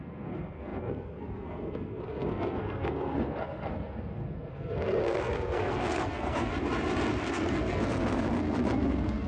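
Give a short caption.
F-16 Fighting Falcon's jet engine (GE F110) as the fighter flies its display.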